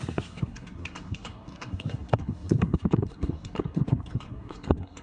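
Saint Bernard puppy eating soft rice and Cerelac from a plastic tub, a fast run of wet lapping clicks with sharper knocks mixed in.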